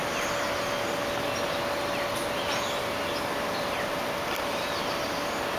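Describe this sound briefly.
Outdoor ambience.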